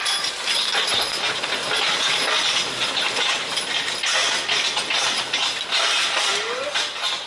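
A draft-horse team skidding a large log on a wheeled logging cart through snow and mud: irregular crunching and scraping with chain and harness clinking. A short rising call comes near the end.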